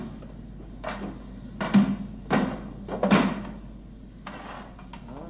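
Several knocks and clunks as things are handled in a metal tin trunk and its lid is shut, the loudest about three seconds in.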